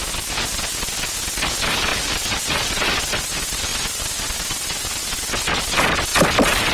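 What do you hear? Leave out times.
Loud, harshly distorted crackling noise: a dense, fast rattle of clicks and static.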